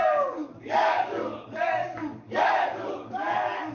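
A group of children chanting loudly together in worship, shouting one short phrase after another about once a second.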